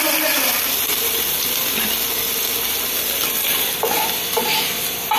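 Sofrito of onion, peppers and garlic sizzling in hot oil in a frying pan as a metal spoon stirs it; the sizzle dies down after about the first second. About four seconds in, a few knocks and scrapes of the spoon against the pan as the sofrito is scraped out.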